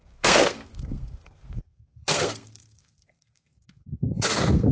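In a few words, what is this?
gunshot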